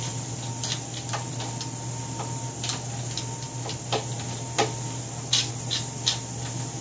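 Irregular small clicks and taps of metal screws, washers and a screwdriver while a plastic bracket is being screwed to a particleboard base, over a steady low hum.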